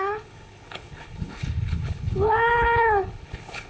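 Cardboard box being handled and pulled open, a low rustling and scraping. In the middle comes one long, drawn-out, high-pitched vocal call, rising a little and falling away, the loudest sound.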